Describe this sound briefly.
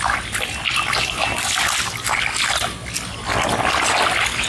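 Shallow muddy water splashing and sloshing in many quick, irregular splashes as bare feet wade and hands snatch through it while hand-catching fish.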